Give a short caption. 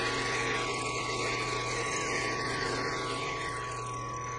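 Benchtop mill-drill running a 12 mm end mill held in an R-8 collet, cutting a metal block as the table is fed by hand.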